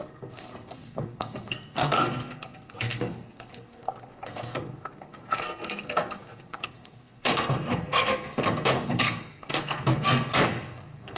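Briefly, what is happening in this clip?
Metal clicks, knocks and rattles of an avionics box being taken apart on a steel workbench: the metal case and its cover plates are handled and set down, and small parts and tools clink. The noises come in irregular clusters.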